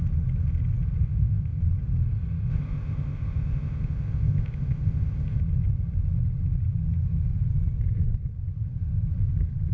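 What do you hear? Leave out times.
Steady low rumble of a vehicle driving along a road: road and wind noise.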